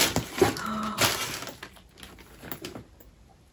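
Plastic packaging rustling and crinkling as a backpack is pulled free of it. The rustling is loudest in the first second or so, then gives way to quieter handling with a few faint taps.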